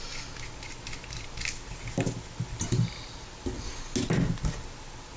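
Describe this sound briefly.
Small clicks and scrapes of a mini screwdriver and small metal parts being worked out of a Daiwa RG1350 spinning reel and set down on the work mat.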